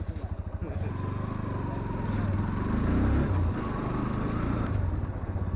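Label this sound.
motorcycle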